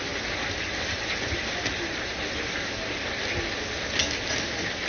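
Hot frying grease sizzling steadily with fine crackles, with one sharp tap about four seconds in.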